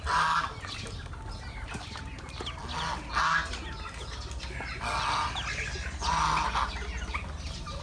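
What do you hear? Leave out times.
A group of ducklings peeping, many short high calls overlapping all the way through, rising into louder flurries several times.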